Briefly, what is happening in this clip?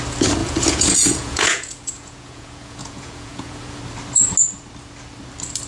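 Irregular small metallic clicks and ticks of tweezers, a jeweller's screwdriver and tiny screws against a Kodak Retina Reflex IV's metal base plate as the screws are fitted, over a faint steady hum.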